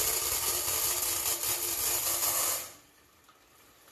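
Dry popcorn kernels poured from a glass bowl into a metal pot: a dense, loud rattling shower of kernels on the pot that stops about three seconds in.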